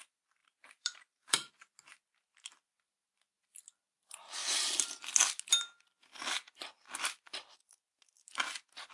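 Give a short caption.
Cornflakes with milk being chewed close up.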